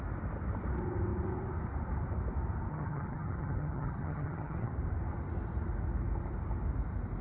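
Steady low rumble of diesel locomotives approaching from a distance, even and unbroken.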